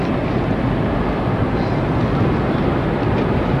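Steady crowd noise from a large audience in a hall, a dense even sound as loud as the speech around it.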